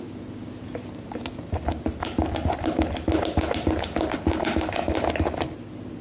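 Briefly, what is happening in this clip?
Silicone spatula folding stiffly whipped cream in a glass bowl.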